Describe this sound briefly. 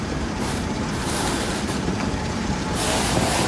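A train on the move behind a Class 08 diesel shunter: its English Electric six-cylinder diesel engine running with a steady hum, over steady wheel-and-rail noise with a few short knocks.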